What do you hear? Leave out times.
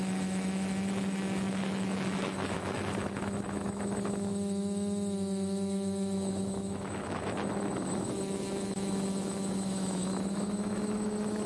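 Electric motors and propellers of a multirotor drone buzzing steadily, heard from the camera mounted on the aircraft. The pitch drifts slightly up and down as the motors change speed.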